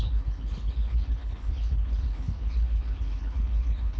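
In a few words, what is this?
bird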